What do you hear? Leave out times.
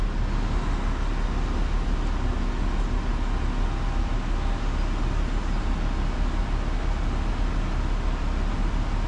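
Grove mobile crane's diesel engine running steadily as the crane lowers a heavy load, a constant low rumble.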